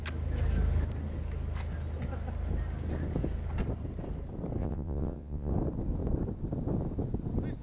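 Wind rumbling and buffeting on the microphone of a hand-held camera carried along with cyclists. It is loudest about a second in and stays irregular throughout.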